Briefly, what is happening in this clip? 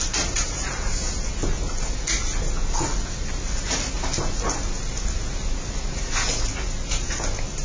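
Classroom room noise with no talking.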